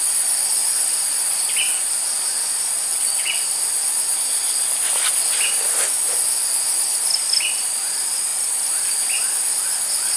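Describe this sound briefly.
Steady, high-pitched chorus of swamp insects such as crickets.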